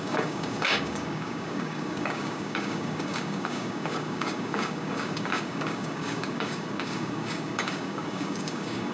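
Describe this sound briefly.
Small clicks and taps of gloved hands fitting a pedal assist sensor and bottom bracket into a bicycle frame.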